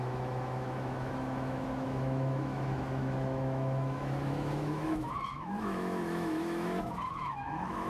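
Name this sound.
drift truck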